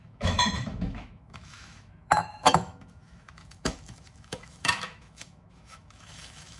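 Dishes and containers being handled in a kitchen: a short clatter about half a second in, then a handful of sharp clinks and knocks, the loudest near two and a half seconds in.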